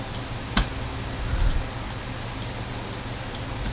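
Computer mouse clicking: about ten light, sharp clicks at irregular intervals over a faint steady low hum.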